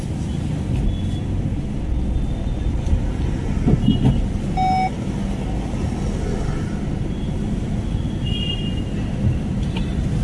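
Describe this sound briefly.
Steady low rumble of road vehicles and traffic.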